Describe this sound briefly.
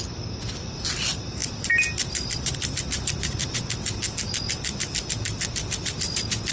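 A measuring spoon clinking sharply against a ceramic bowl a few times as spices are added.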